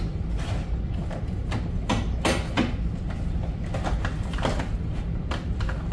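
Light clicks and knocks of kitchen items being handled, a few scattered ones with the sharpest about two and a half seconds in, over a low steady hum.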